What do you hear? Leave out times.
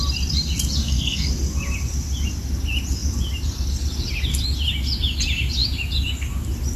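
Small songbirds chirping and twittering on and off throughout, faint over a low steady background rumble.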